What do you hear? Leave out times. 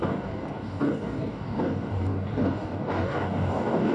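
Inside the passenger cabin of a Shirasagi limited express electric train running along: a steady rumble and hum, with frequent short clicks from the wheels over the rails.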